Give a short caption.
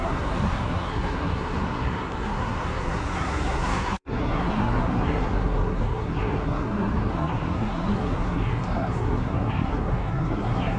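City street ambience.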